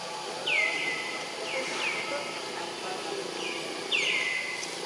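A bird calling again and again, short notes that drop in pitch and then level off, several of them in pairs, over faint outdoor background noise.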